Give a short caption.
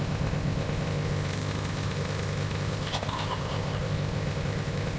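Rototiller's small gasoline engine running at a steady idle, with no change in speed.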